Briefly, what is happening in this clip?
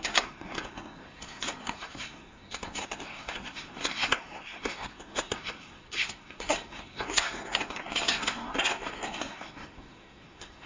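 Kittens batting a ball around a plastic ball-track toy: irregular clicks and knocks of the ball and paws against the plastic track, with scratchy rustling of paws and claws, busiest in a few flurries.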